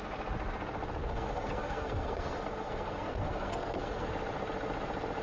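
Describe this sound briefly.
Mercedes SL500's 5.0-litre V8 idling.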